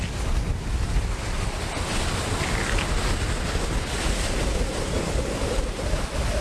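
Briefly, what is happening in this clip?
Wind buffeting the microphone with a steady, loud, low rumble, over surf breaking on a sandy beach.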